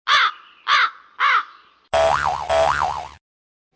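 Three crow caws, short and harsh and about half a second apart, then a warbling tone that rises and falls twice over hiss and cuts off suddenly.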